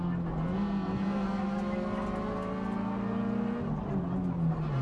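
Onboard sound of a two-litre four-cylinder rally car engine pulling on a tarmac stage, its note climbing slowly, then dropping sharply a little before four seconds in and settling lower near the end.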